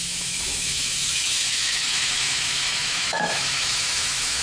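A flour-and-butter roux sizzling steadily in a hot nonstick frying pan as milk is added little by little and stirred in with a silicone spatula. A short sharp sound cuts through once, about three and a half seconds in.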